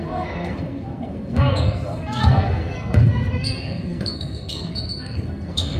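A basketball dribbled on a hardwood gym floor, a few heavy bounces about a second apart, with voices and short high sneaker squeaks echoing in the gym.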